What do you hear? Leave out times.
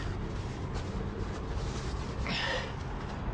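Heavy diesel truck engine idling steadily.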